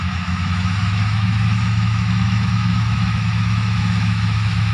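Shaktiman 3737 sugarcane harvester's diesel engine running steadily, a constant low drone with machinery noise over it.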